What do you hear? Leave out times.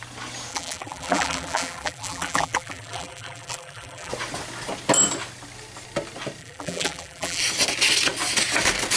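Scattered mechanical clicks and a few short rattling runs from a 1968 Royal 440 manual desktop typewriter's carriage and platen being worked by hand.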